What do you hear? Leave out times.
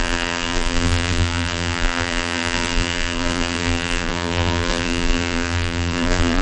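Wind buffeting the microphone over the rolling and rattle of a mountain bike on a dirt trail.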